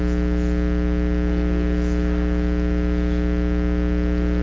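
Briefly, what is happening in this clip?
Steady electrical mains hum, a low buzz with many overtones, holding unchanged and covering everything else in the recording.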